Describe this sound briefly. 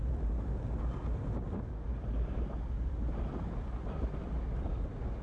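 Loud, steady wind rumble buffeting the microphone on a moving electric all-terrain skateboard, mixed with the road noise of its wheels, with small jolts over bumps.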